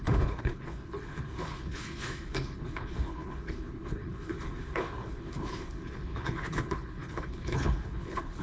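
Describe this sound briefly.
Irregular knocks and clicks of tools and parts being handled during a vehicle repair, over a low background rumble.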